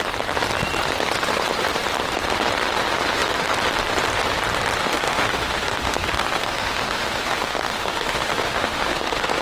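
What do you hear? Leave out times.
Steady rain, with many separate drops ticking sharply over the even hiss of the downpour.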